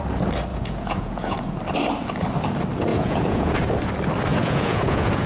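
A person breathing hard and puffing air out through an open mouth, with the breath blowing on the microphone as a low rumble and a sharper puff about two seconds in. It is the panting of a mouth burning from an extremely hot chili-sauced chicken tender.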